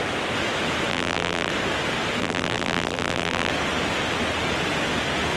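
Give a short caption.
Wind blowing through trees: a steady, even hiss that holds the same level throughout, without distinct gusts.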